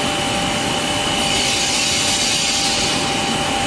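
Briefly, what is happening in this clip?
Automatic glass loading table and factory machinery running.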